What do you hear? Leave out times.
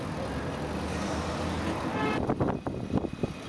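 Street traffic and road noise heard from an open pedicab on the move, with a car passing and wind and handling noise on the microphone.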